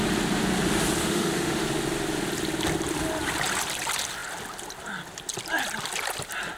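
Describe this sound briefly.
Small outboard motor driving an inflatable boat across water, running steadily with water rushing and splashing along the hull.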